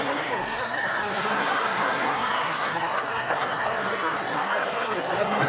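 Sitcom studio audience laughing: one long, steady wave of laughter.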